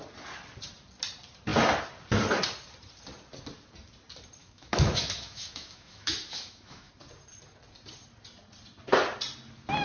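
Cardboard box scraping and bumping along the floor and furniture as a dog walks blindly with its head stuck inside it: a series of short rustling scrapes, irregularly spaced.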